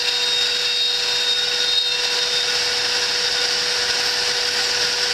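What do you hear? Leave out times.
CNC spindle running steadily with a steady whine as an end mill machines aluminium plates.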